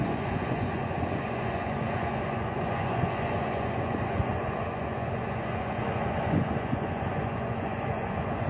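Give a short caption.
Claas Lexion 580 combine harvester running steadily under load while harvesting wheat: a continuous drone of its engine and threshing machinery.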